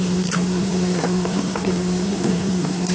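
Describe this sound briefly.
Close-miked chewing and biting of whole wheat toast spread with peanut butter, with irregular crunches and wet mouth clicks, over a steady low hum.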